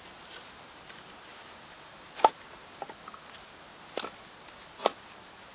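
Short split firewood logs being set down onto a pile, wood knocking on wood in a few sharp, irregular clunks, the loudest about two seconds in.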